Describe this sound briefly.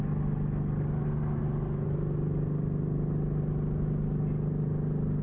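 Ford Mustang GT's 5.0 Coyote V8 with a loud dump exhaust, heard from inside the cabin while driving. It runs as a steady, loud drone.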